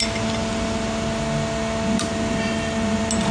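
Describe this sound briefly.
Steady hum with a few fixed tones, broken by short metallic clinks of wrenches and a socket being handled and fitted onto an alternator's freewheel pulley.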